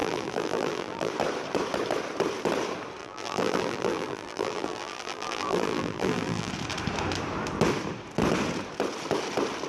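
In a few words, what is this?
fireworks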